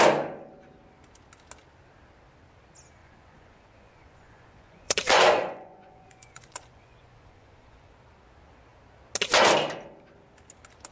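Three shots from an Air Arms S510 SL Carbine .22 pre-charged pneumatic air rifle, about five and four seconds apart, each a sharp crack that dies away within half a second, with a few quieter clicks between the shots.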